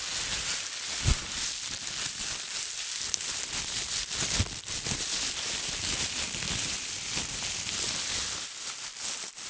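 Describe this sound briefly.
Thin clear plastic bag crinkled and crumpled between the hands right at a microphone.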